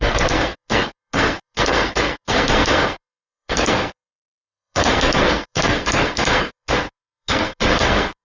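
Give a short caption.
Computer mouse and keyboard clicks from work at the desk, coming in short clusters of sharp ticks about fifteen times, with dead silence between each.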